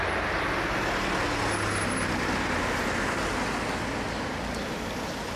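Road traffic noise: a motor vehicle's engine and tyres running by on the road, steady and easing off somewhat in the second half.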